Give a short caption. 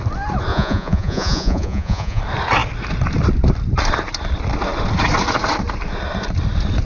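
Mountain bike riding fast down a loose gravel trail: wind buffets the bike-mounted or helmet microphone, and the tyres run over stones while the bike rattles and knocks over the bumps.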